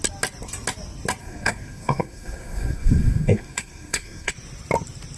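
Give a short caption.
Crisp chopping clicks as a catfish is cut on a boti, a fixed curved blade, while its head is severed.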